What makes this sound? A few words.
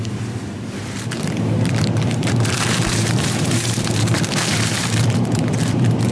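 plastic bag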